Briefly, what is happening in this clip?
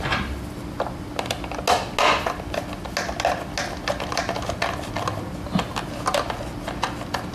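Light clicks and taps of a plastic toy robot kit being handled while its lid is fastened with small screws.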